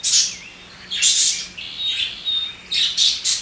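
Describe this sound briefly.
Budgerigars chirping and chattering: quick runs of sharp, high chirps mixed with buzzy warbling.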